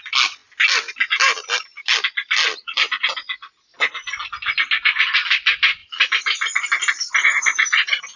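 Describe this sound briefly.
Grey heron calling.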